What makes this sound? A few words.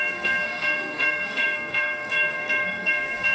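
crossing bell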